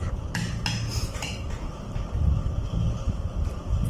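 Plastic spoon and fork clicking and scraping against plastic bowls, with several short clicks in the first second and a half and duller knocks after.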